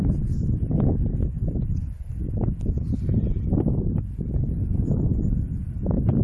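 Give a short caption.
Wind buffeting the microphone.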